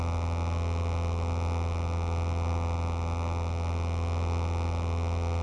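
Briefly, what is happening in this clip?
Single piston engine and propeller of a Cessna Skyhawk 172/180, heard inside the cabin in flight: a loud, steady drone with a deep hum and a constant hiss.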